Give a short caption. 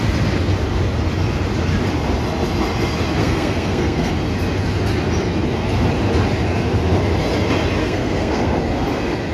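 Double-stack intermodal freight train rolling steadily past: a continuous rumble of wheels on rail from the loaded container well cars, with a few brief faint high squeaks.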